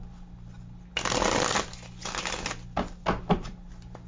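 A deck of oracle cards being shuffled by hand. A loud rush of shuffling comes a little over a second in, then a string of short, quick card snaps follows.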